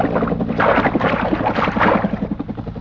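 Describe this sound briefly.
Bell UH-1 Huey helicopter flying low, its rotor beating steadily over the engine drone, the sound swelling and fading as it passes.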